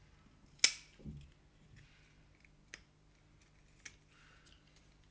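Small sharp plastic clicks and snaps from a tool prying at the case of a Spektrum AR410 receiver to take it off. The loudest click comes about a second in, with a duller knock just after it and a few fainter ticks later.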